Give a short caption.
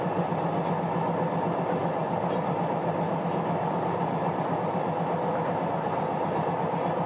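Sotetsu old 7000 series electric train (motor car MoHa 7108, Hitachi GTO-VVVF inverter) running between stations at a steady pace, heard from inside the car: an even running hum and rumble with no rise or fall in pitch.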